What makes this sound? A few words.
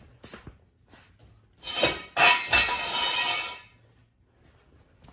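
metal clatter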